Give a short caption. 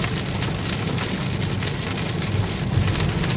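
Rain falling steadily on a car's windshield, heard from inside the car as an even patter of many small drop taps over a low steady rumble.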